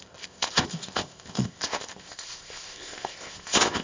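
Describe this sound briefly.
Handling noise at a wrecked Saab 9-3: a car door being opened and broken plastic interior trim clicking and knocking.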